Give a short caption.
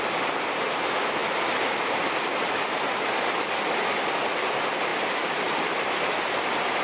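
Small waterfall, about 2.5 m high, pouring over rocks into a stream.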